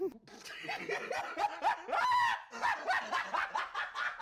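Several young men shouting, hooting and yelping at once in play, with overlapping high rising cries and a long held yell about halfway through.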